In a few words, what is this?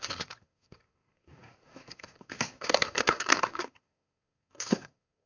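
child voice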